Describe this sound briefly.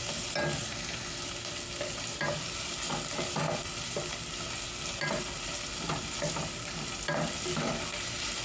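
Chopped onion sizzling in oil in a metal pot, stirred with a wooden spatula that knocks and scrapes against the pot in irregular clicks.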